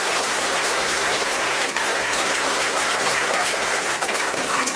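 Audience applauding loudly: a dense, steady clatter of many hands clapping.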